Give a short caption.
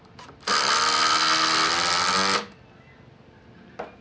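Power drill driving screws into a curved wooden table rail: two steady runs of the motor.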